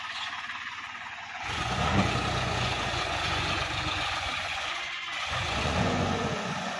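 Sonalika DI-50 RX tractor's diesel engine running while it tows a trolley over a dirt track: a lower, steady run at first, then the engine opens up and gets louder under load a little under two seconds in, easing briefly just past five seconds.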